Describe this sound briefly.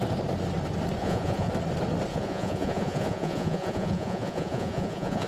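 Rain falling on the roof of a ute, heard from inside the cab as a steady dense patter.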